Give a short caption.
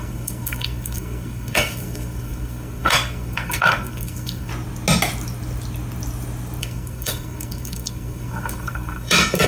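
A large spoon knocking and clinking against the mixing bowl and the glass baking dish as thick mac and cheese is scooped out and dropped in. There are about seven separate knocks.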